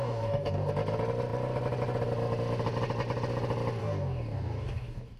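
100 hp two-stroke snowmobile engine swapped into a John Deere Gator, its revs falling and then holding steady as it drives. Near the end the revs drop again and the engine sound winds down and fades away.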